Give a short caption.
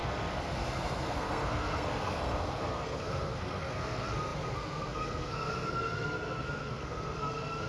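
Embraer regional jet's two GE CF34 turbofans running at taxi power.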